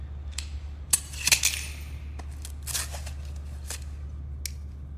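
Broken glass shards crunching and clinking in a series of sharp, irregular clicks, the loudest about one and a half seconds in, over a steady low hum.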